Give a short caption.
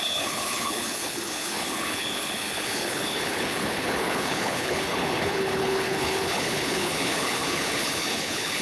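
Freight train cars rolling past on the rails, a steady loud clatter of wheels on track.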